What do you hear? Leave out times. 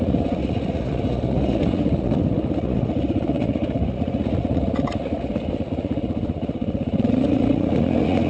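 Dirt bike engine running as the bike is ridden over a rough, rocky trail.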